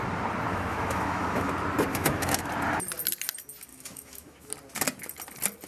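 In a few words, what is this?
keys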